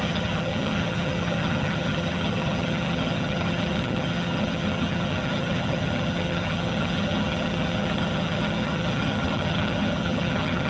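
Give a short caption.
Bell 430 helicopter's twin turboshaft engines and rotor running steadily, a continuous whine-and-rotor drone with several steady tones and no change in power.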